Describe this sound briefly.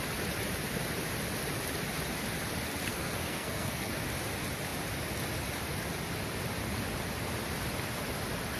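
Small waterfall running down stepped stone ledges: a steady rush and splash of falling water.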